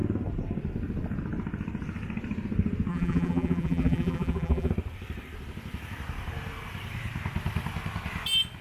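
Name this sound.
engine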